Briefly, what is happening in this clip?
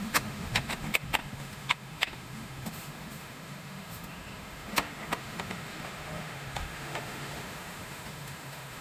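Scattered sharp clicks and knocks of hands unfastening and handling the plastic air-filter housing on a car engine, irregularly spaced, with a dozen or so of them.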